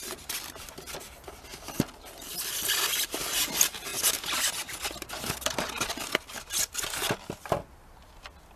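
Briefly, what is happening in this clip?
Unpacking noise: wire twist ties being untwisted and a plastic toy fire engine scraping and rubbing against its polystyrene packing tray.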